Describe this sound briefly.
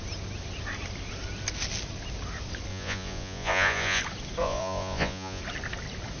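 A few short, faint splashes as a hooked largemouth bass thrashes at the water's surface while being reeled in, over a low steady rumble.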